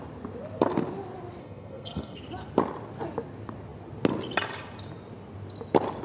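Tennis rally on a hard court: a series of sharp racket-on-ball strikes and bounces, about one every second or so, with short high shoe squeaks between some of them.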